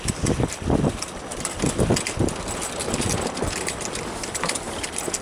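Wind buffeting the microphone aboard a Sabot sailing dinghy under way, coming in uneven gusts, with scattered light clicks and knocks from the boat.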